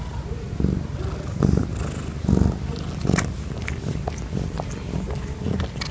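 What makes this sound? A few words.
cat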